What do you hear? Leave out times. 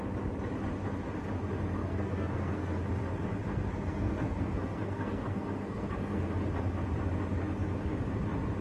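Bar thread rolling machine running steadily.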